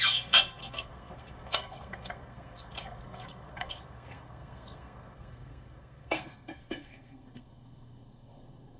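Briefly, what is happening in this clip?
Ceramic plate and stainless steel steamer pot clattering as the plate is set into the steamer.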